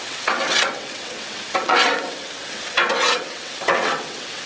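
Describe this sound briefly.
Mushrooms sizzling in oil on a Blackstone flat-top griddle, while a metal spatula scrapes and clacks against the steel cooktop as it turns them.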